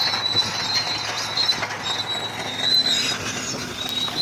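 A high metallic squeal that comes and goes over a steady low hum.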